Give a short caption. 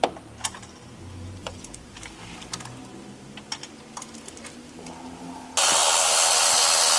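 Cordless ratchet running, backing out the bolts of the turbo inlet bracket.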